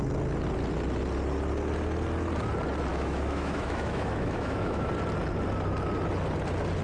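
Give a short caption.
Royal Enfield Continental GT 650's parallel-twin engine with a Red Rooster aftermarket exhaust, running under way.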